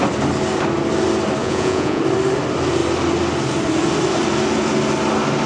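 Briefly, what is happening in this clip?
Excavator's diesel engine running steadily under load.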